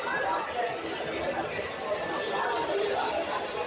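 Background chatter of several people talking at once, with voices overlapping and no single voice standing out.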